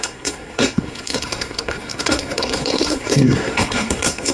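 Irregular light metallic clicks and ticks of an Allen key working out small screws and thin washers that hold a circuit board in an aluminium box. A brief murmur of voice comes about three and a half seconds in.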